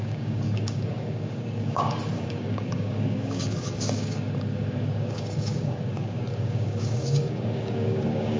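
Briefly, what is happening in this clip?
Thin plastic drink bottle being handled and pierced with a hot soldering iron: short crackly rustles and small clicks.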